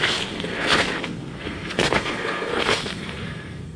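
Footsteps crunching and rustling through dry grass and brush, a few sharper crunches about a second apart, fading near the end.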